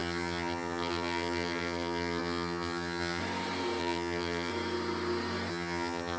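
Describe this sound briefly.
Upright vacuum cleaner switched on.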